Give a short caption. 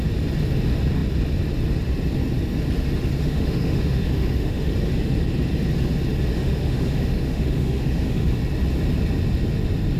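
Steady heavy drone of a CH-149 Cormorant search-and-rescue helicopter hovering, its rotors and three turbine engines heard from the open cabin door, with a faint high whine over the low rumble.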